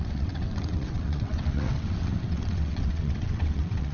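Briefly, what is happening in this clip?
A large pack of cruiser and touring motorcycles idling together, a steady low rumble of many engines.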